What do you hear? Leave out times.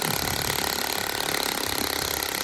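Handheld corded electric demolition hammer chiselling into a concrete floor, running steadily as it breaks up the slab.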